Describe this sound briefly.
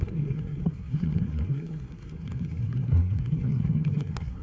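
Muffled underwater sound picked up by a submerged camera.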